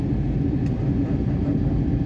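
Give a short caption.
Jet airliner cabin noise heard from a window seat: a steady, deep engine and airflow drone with a faint high engine whine that drifts slowly down in pitch.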